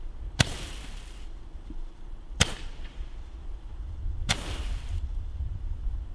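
Weco Magical Shots 30-shot Roman candle firing, one shot about every two seconds: four sharp pops, each followed by a short hiss as the star is thrown up.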